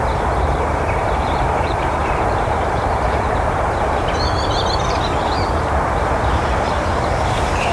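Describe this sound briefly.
Thin high whine of a 64 mm electric ducted fan on a model jet flying at a distance.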